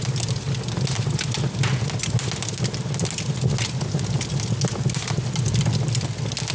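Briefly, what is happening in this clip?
Wood fire crackling in an open fireplace: irregular sharp pops and snaps over a low, steady rumble.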